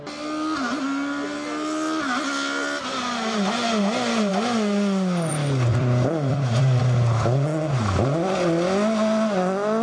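A rally car's engine at high revs, getting louder as the car comes through the stage. The engine pitch jumps and dips sharply several times as the driver lifts off, brakes and shifts through the corner, then climbs again as it pulls away.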